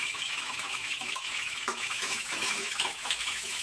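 Garlic and strips of fresh turmeric sautéing in hot oil in a wok, a steady sizzle, with a metal ladle scraping and clinking lightly as it stirs them.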